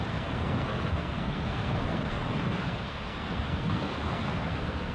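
Baltic Sea waves washing onto a beach, a steady surf noise, with a low rumble of wind buffeting the microphone.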